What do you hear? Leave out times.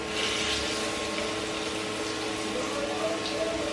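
Cooking at a stovetop: a steady hum and a sizzling hiss from a skillet of food.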